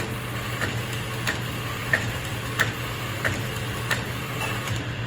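Epson P405-based DTF printer printing on film: the print-head carriage shuttles back and forth, with a regular click about every two-thirds of a second over a steady low hum.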